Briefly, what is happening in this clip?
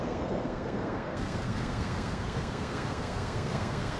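Water rushing fast down a channel dug through beach sand: a loud, steady roar of rapids.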